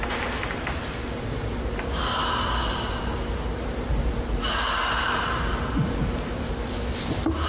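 A vocal ensemble making breathy, unpitched sounds as part of a contemporary choral piece: two rushes of breath of about a second each, about two seconds apart, with a third starting near the end.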